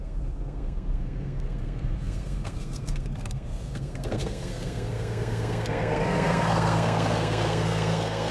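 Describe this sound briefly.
Steady hum of a car's engine and tyres on a snowy road, heard from inside the cabin.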